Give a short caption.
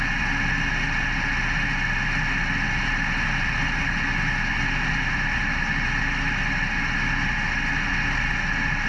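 Race car engine idling steadily, heard from inside the cockpit.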